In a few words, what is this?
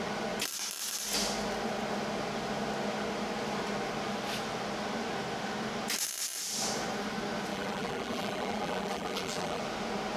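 MIG welder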